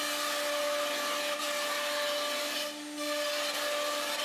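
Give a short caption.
Accu-Systems VX CNC panel machine running: its spindles whine steadily while the router cuts particleboard, with a rough cutting noise that swells and drops off several times as the tools engage and lift.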